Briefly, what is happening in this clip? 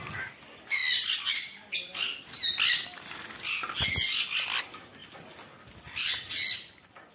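A flock of conures squawking shrilly, in a run of sharp high-pitched calls.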